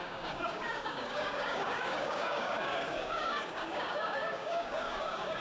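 Live audience laughing at a joke; the laughter carries on for several seconds, then eases off somewhat in the second half.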